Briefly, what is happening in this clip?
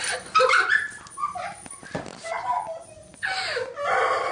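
Wordless vocal sounds from girls: stifled laughter and drawn-out cries in several short stretches.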